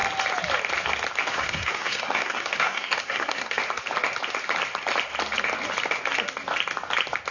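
A small congregation applauding with steady, dense clapping. A voice calls out briefly at the start.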